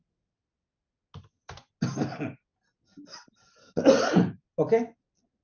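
A person clearing their throat and coughing, in short separate bursts with brief voice sounds between them, after about a second of silence. The loudest burst comes about four seconds in.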